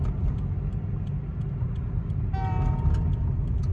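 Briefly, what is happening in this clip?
Train horn sounding over the steady rumble of a car's engine and tyres heard from inside the cabin.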